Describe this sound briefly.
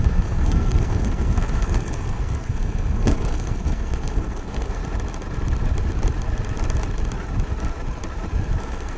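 Onboard audio of a Traxxas X-Maxx electric RC monster truck driving over rough grass and gravel: a heavy, uneven rumble of the chassis and tyres jolting over the ground, with a faint steady whine from the brushless drivetrain and a couple of sharp clicks.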